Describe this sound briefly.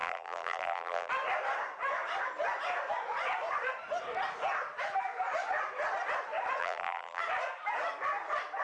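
Several kennelled dogs barking and yelping at once, a continuous overlapping din with no pauses.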